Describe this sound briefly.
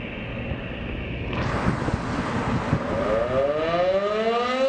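Volunteer fire station's roof-mounted siren winding up.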